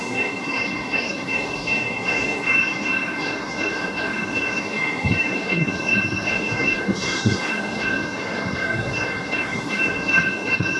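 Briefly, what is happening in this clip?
Electric commuter train approaching along the line, with gusty noise and steady high-pitched ringing tones that hold throughout with brief breaks.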